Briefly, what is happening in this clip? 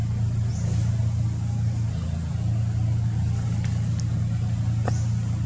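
A motor vehicle engine running steadily with a low, even hum, with a few faint clicks over it.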